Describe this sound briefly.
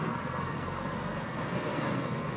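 Tractor-trailers driving past on a highway: steady engine and tyre rumble.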